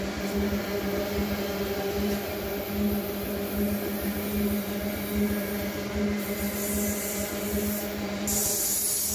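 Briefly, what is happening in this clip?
Loaded iron-ore gondola wagons rolling past on the rails.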